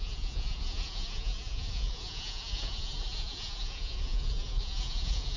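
Wind buffeting the microphone with a heavy, uneven rumble on an offshore fishing boat under way, over a steady high buzzing hiss from the boat's motor and the water.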